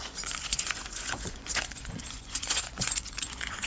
Sound effects > Objects / House appliances
Keys Shuffling / Jingling
Keys being shuffled and jingled around. Probably about 8-9 different attachments on the keyrings including house keys, USBs, Decoration, Vehicle Key-fob, Tesco Clubcard.
jingling, shuffling